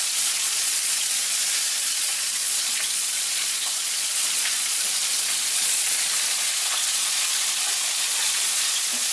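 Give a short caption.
Bacon and pierogies frying in a pan: a steady sizzle.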